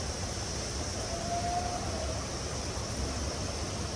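Steady outdoor background noise: an even rushing hiss with a constant high band and a low rumble. About a second in, a faint thin whistle-like tone holds for about a second, rising slightly.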